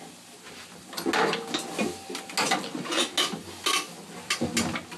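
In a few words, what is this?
handling noise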